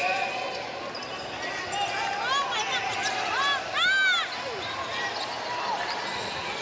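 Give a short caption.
Basketball game in an indoor gym: the ball bouncing on the hardwood court and short sneaker squeaks, over the steady chatter and calls of the crowd.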